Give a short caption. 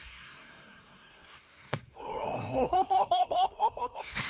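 Traxxas Sledge 6S electric RC truck's brushless motor whining, its pitch rising and falling with the throttle, over wind noise, in several short cut-together runs.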